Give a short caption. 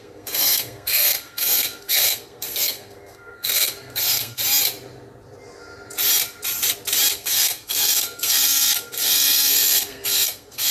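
Small brushed DC motor of a Makita HP347D cordless drill running free out of its housing, switched on and off through its trigger switch in many short bursts, each spinning up and quickly coasting down.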